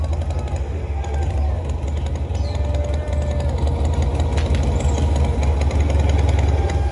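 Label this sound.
loudspeaker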